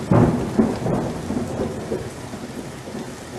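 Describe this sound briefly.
Thunder rolling over steady rain.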